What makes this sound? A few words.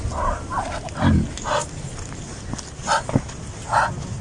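duck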